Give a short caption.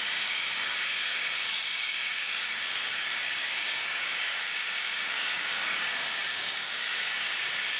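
English Electric Lightning F6 jets' Rolls-Royce Avon turbojets running on the ground at idle: a steady high whine over a loud hiss.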